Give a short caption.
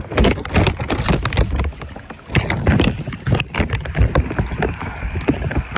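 Pool water heard through a phone sealed in a plastic bag for underwater filming.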